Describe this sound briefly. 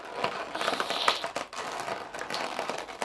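A clear plastic toy pouch crinkling and crackling in a rapid, irregular run of small clicks as hands twist and pull at it, trying to get it open against sticky tape.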